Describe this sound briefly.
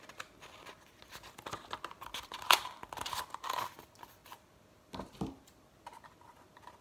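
Paper rustling as a sheet is handled and rolled.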